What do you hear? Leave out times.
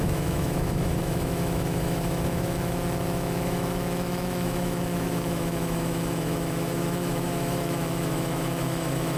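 Phantom quadcopter's motors and propellers whining steadily, picked up by its onboard camera.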